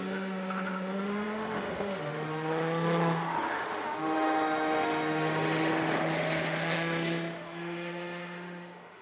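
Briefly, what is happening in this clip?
Ford Focus ST's 2.5-litre turbocharged five-cylinder engine accelerating hard.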